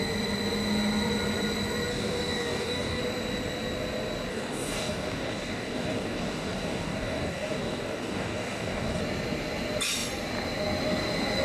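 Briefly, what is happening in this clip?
Train wheels squealing on the rails, several steady high-pitched tones held over a continuous rolling rumble as a train moves slowly through the station tracks.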